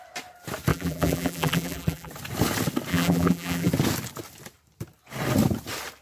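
Freshly picked cucumbers poured from a plastic bucket into a plastic-lined cardboard crate: a long rush of knocking and thudding as they tumble out, then a second shorter rush near the end as the last ones are tipped out.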